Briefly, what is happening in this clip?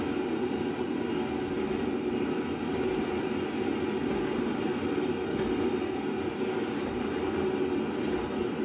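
Blacksmith's forge running with a steady, even rushing noise.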